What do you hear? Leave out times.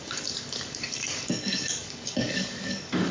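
Eating eggs with cheese close to the microphone: wet chewing and mouth noises mixed with irregular sharp clicks of a fork on a plate.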